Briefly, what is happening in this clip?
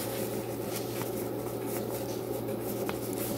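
Fingers handling braided fishing line while twisting a fisherman's knot through the ring of a lead sinker: faint rustling with a few small ticks, over a steady low hum.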